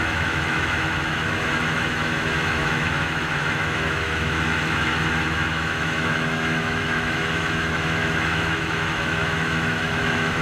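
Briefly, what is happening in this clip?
Airboat engine and propeller running steadily at cruising speed, a loud even drone with no change in pitch.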